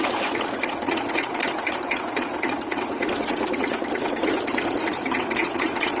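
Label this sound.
tractor engine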